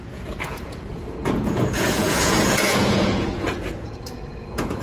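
Cordless drill/driver running, driving a screw into the grill's sheet-metal front panel for about two seconds from about one and a half seconds in, with a sharp click near the end of the run as the screw seats; the drill starts on the next screw at the very end.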